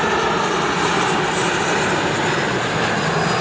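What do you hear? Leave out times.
Airbus A220-300's Pratt & Whitney PW1500G geared turbofan engines on final approach, growing steadily louder as the airliner comes closer.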